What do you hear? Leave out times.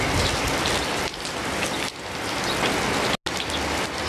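Steady rain falling, with drops pattering on a surface.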